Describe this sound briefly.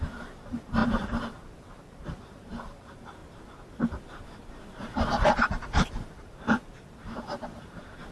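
A hiker's footsteps crunching on loose gravel and rock on a steep trail, in irregular steps with heavy breathing between them.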